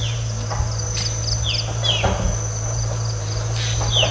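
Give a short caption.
Woodland ambience: insects buzzing with a steady high drone and quick pulsed chirps, and a few short falling bird calls, over a steady low hum.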